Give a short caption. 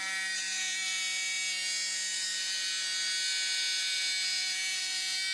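Drill press running with a steady whine while its Forstner bit bores into wood; the pitch sags slightly under load.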